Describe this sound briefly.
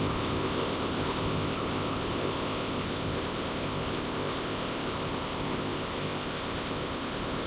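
Steady flowing water of the Yoshino River's main current, an even wash of river noise with no break.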